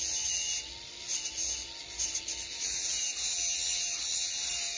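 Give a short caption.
Aerosol spray-paint can hissing in repeated bursts as red paint is sprayed onto a small part.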